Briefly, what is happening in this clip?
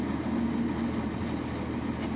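The Cummins ISC diesel of a NovaBus RTS transit bus, heard from on board, idling at a stop.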